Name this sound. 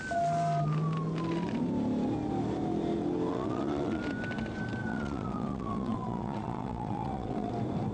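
police siren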